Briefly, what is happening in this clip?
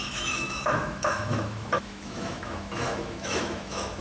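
Metal parts of a 1960s Vespa rear shock absorber being handled and fitted by hand with tools: irregular clicks, scrapes and rubs.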